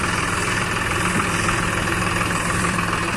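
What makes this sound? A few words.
tractor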